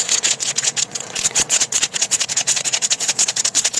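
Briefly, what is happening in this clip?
Foil wrapper of a Magic.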